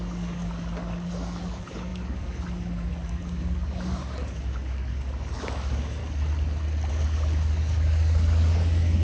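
Low, steady drone of a boat's engine out on the water, growing louder in the second half.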